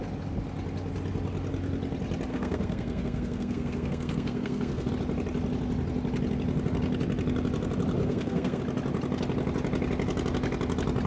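Antique farm tractor engine working hard under load as it pulls the sled, a steady, rapid beat; its pitch drops slightly about two and a half seconds in and it grows a little louder.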